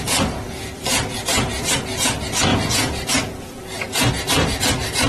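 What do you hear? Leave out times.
Chef's knife cutting fresh ginger into julienne strips on a wooden chopping board.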